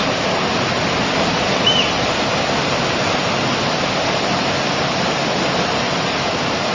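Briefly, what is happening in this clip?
Heavy rain pouring steadily, heard through an open window as an even rushing hiss.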